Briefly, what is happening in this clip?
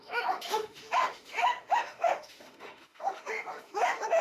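Caged guard dogs barking rapidly and almost without let-up, with brief breaks, worked up by a hand held at the cage's wire-mesh gate.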